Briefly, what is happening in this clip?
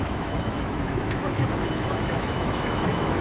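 Tram rolling past close by, a steady rumbling run with a thin high-pitched whine over it, slowly growing louder.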